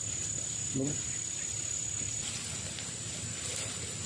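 An insect's steady, high-pitched buzzing call, unbroken throughout. A short voice sound comes about a second in, and there are a couple of faint clicks near the end.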